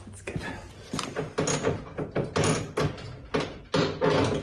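Irregular clicks, clinks and knocks of hand tools and metal hardware being handled, a few of them sharper knocks.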